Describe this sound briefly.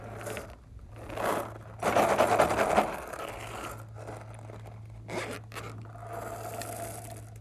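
Handling noise from a silicone pop-it toy and plastic containers on a wooden table.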